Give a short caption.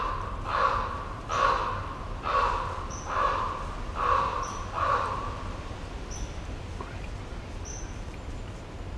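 A crow cawing.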